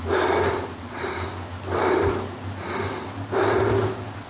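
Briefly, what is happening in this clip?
A person's heavy breathing close to the microphone.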